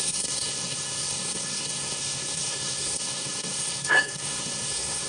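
Steady high hiss from a sauce pan of raw tomato wedges on a lit stove as the pan heats, with one sharp clink about three and a half seconds in.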